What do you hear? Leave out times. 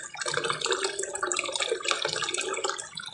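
Small waterfall spillway pouring into a koi pond: continuous, uneven splashing of falling water.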